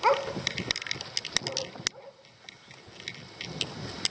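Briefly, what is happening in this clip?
Bicycle rattling and ticking as it rides a wet gravel road.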